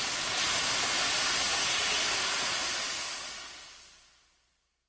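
Milwaukee Road 261, a 4-8-4 Northern steam locomotive, hissing steam loudly and steadily. The hiss fades away from about three seconds in and goes silent near the end.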